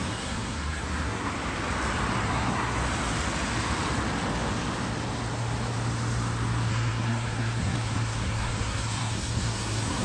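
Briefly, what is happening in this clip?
Steady hiss of falling rain.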